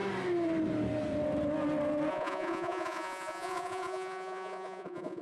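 Racing engine of a sports-prototype hillclimb car held at high revs under full throttle, its note climbing slowly as it accelerates uphill. The pitch drops abruptly and the sound fades about five seconds in.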